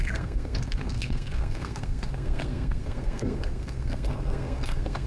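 Two people biting into and chewing slices of cheesy chicken pizza: scattered soft mouth clicks and crackles.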